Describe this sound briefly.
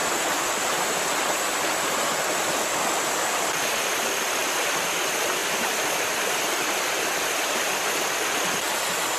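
Steady rushing of flowing water, even and unbroken, with a thin, steady high tone above it that steps slightly in pitch a couple of times.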